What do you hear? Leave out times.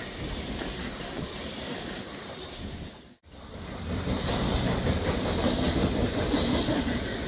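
Loaded coal train's freight cars rolling past on jointed rail: steady wheel rumble and clickety-clack clatter.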